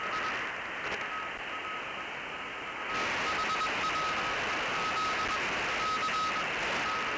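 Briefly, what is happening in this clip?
Shortwave receiver audio from an SDR tuned in CW mode on the 30-metre amateur band.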